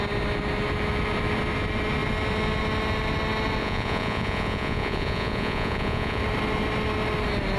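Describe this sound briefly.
The two-stroke glow engine of an RC Telemaster model plane running at flying speed, recorded from a camera mounted under the plane.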